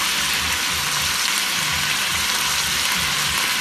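Sliced sausage with onions and bell peppers sizzling steadily in a stainless steel pot as it fries.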